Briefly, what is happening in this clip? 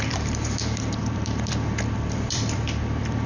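A truck driving past close by.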